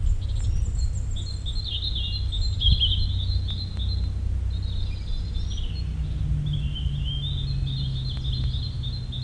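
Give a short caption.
Wild songbirds singing: many short chirps and trills, over a steady low hum.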